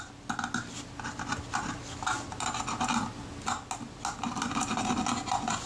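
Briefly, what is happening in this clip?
A small pointed metal tool scraping and picking at green corrosion on the aluminium back of a Kodak Retina IIa camera: irregular sharp clicks and ticks.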